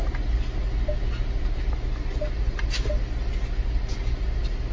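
Jeep Cherokee engine idling, a steady low rumble heard inside the cabin, with a sharp click right at the start and a few faint chirps and ticks.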